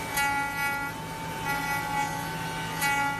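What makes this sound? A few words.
CNC router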